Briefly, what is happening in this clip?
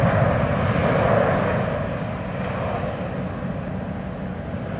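Airbus A380's four turbofan engines running as the airliner rolls out and taxis after landing.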